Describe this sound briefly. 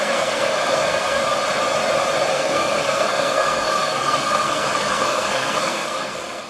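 Electric hair dryer running steadily, a rushing blow of air with a thin motor whine.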